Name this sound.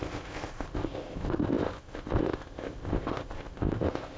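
ice chewing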